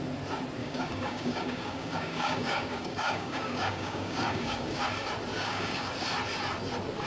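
Palms rubbing and rolling water-dampened semolina, working it into the small grains of berkoukech: a continuous rasping of hand strokes over the grains, with two louder strokes a little before the middle.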